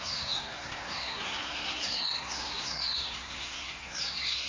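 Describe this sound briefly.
Many birds chirping together: a dense, continuous chorus of short, high, downward-sliding chirps that overlap one another.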